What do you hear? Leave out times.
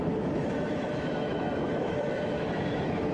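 Freight train of covered hopper cars rolling past at close range, a steady, loud rumble and clatter of steel wheels on the rails.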